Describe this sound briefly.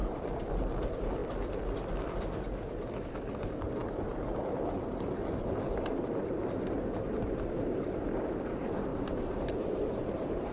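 Miniature ride-on railway train rolling along the track, heard from aboard: a steady rumble of steel wheels on rails with faint scattered clicks.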